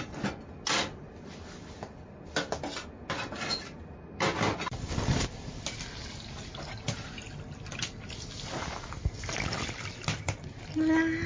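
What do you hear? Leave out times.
Metal tongs clacking and scraping on a griddle plate on top of a wood stove as a paper towel is wiped over it: an irregular run of sharp metal-on-metal clicks and clacks.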